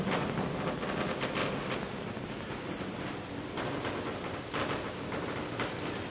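Space Shuttle Columbia's solid rocket boosters and main engines during ascent: a steady, noisy rumble that slowly fades as the shuttle climbs away.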